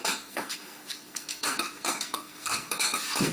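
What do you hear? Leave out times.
Squeaky toy ball being chewed by a Puli puppy.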